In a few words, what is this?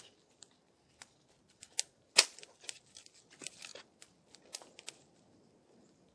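campfire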